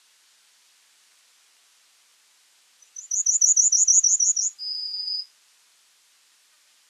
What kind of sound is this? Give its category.
Soundscapes > Nature